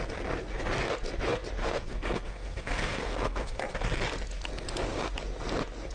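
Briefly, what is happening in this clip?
Frozen shaved ice coated in matcha powder being bitten and chewed close to the microphone: continuous dense crunching and crackling of the ice.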